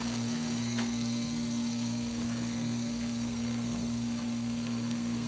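Steady electrical hum, with a faint click about a second in.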